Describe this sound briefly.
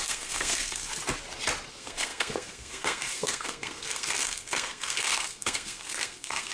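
Plastic wrapping and foil card packs crinkling and rustling in a string of short crackles as a Topps Chrome baseball hobby box is opened and its packs are handled and pulled out.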